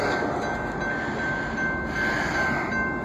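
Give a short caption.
Railroad crossing bells ring steadily as the gates come down.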